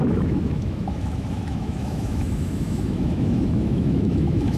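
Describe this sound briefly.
Water noise.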